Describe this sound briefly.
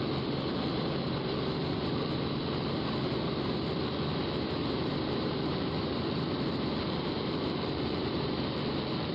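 Light helicopter's engine and rotor in flight, heard from inside the cabin: a loud, steady drone with a low hum that does not change.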